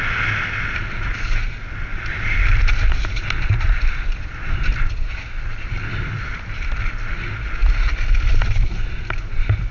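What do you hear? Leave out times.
Mountain bike running fast down a rough dirt singletrack, heard from a helmet-mounted camera: wind buffeting the microphone as a low rumble that swells and fades, over a steady rushing hiss from the tyres and a rattling bike. Sharp knocks from bumps in the trail come now and then.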